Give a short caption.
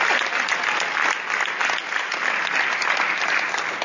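Audience applauding.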